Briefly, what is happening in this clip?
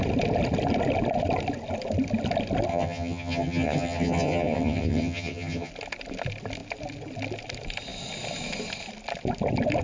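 Scuba diver breathing through a regulator, heard underwater: a short hiss on each inhale.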